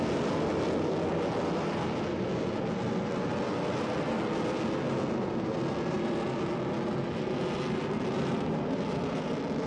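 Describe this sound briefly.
Avro Vulcan jet bomber's four Bristol Olympus turbojets on a vintage take-off recording.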